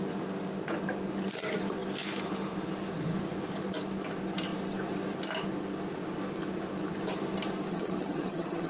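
Cat lapping water from a thin stream at a tap: a handful of brief wet clicks and splashes at uneven intervals, the loudest two close together about one and a half seconds in, over a faint steady hum.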